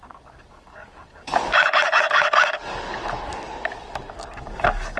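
Airsoft replica rifle firing a rapid burst of closely spaced shots, starting suddenly about one and a half seconds in, followed by scattered clicks and rustle.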